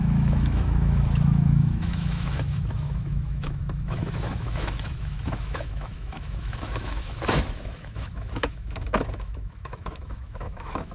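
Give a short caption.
Wire-mesh cage trap and a thin metal rod clicking and rattling as they are handled, with grass rustling.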